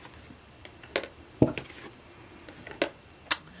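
About four light clicks and taps as cards are set upright on small tabletop easel stands and the stands are handled.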